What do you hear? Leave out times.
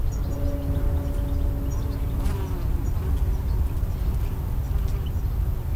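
Acoustic bass guitar played with a bow.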